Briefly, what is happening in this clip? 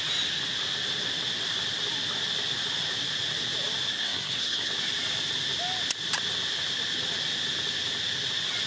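Steady, high insect chorus that continues without a break.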